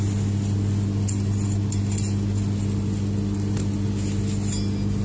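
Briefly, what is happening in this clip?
A metal spatula clinking lightly against a plate as it lifts and folds a thin pancake: several small, separate clicks over a steady low hum.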